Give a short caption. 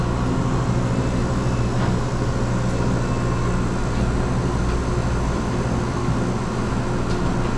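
Steady electrical hum of convenience-store machines: the frozen-drink (Slurpee) machines, drink dispensers and coolers running.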